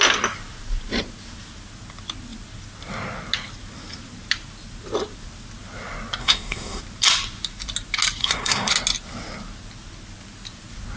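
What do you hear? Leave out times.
Irregular clicks and rattles of hard plastic GoPro mount parts (the camera's clear housing, pivot arms, thumbscrew and quick-release buckle) being handled and fitted together.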